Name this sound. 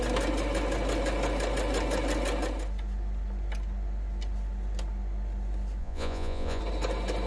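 sewing machine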